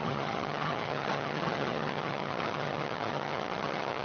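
Steady rushing noise of a mine-pit wall giving way, earth and floodwater pouring down into the open-pit mine, growing a little louder about a second in.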